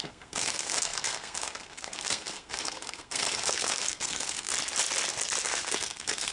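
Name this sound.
plastic wrap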